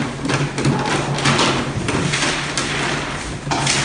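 Scraping and rattling of a grey sheet-metal stationary ballot box as hands work at its lid to open it, in a few short bursts over a steady low hum.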